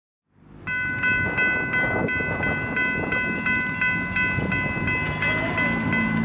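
Railroad grade-crossing warning bell ringing about three strikes a second, starting abruptly about a second in as the crossing activates. Beneath it is a low rumble, and a low steady hum grows in near the end.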